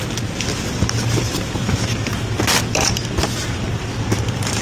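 Supermarket background: a steady low hum with a few sharp clicks and rustles of packaged goods being handled, the loudest a little under three seconds in.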